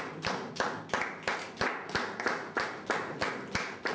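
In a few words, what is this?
clapping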